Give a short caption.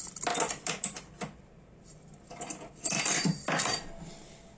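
Small metallic clicks and clinks from the metal body of a Ronson Premier lighter being handled.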